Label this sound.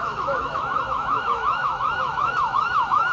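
police siren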